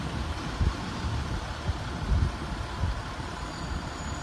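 Class 153 diesel multiple unit pulling away into the distance: a low, uneven engine rumble over a steady hiss.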